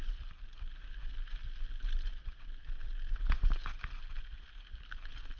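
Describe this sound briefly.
Mountain bike riding fast down a dirt trail: a steady rumble of wind on the microphone and tyres on dirt, with rattles and several sharp knocks as the bike hits bumps.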